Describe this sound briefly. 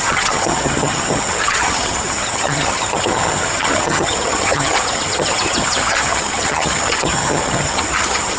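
Wooden dugout canoe under way on a river: irregular knocks of pole and paddle against the hull and splashes of water, over a steady high-pitched drone.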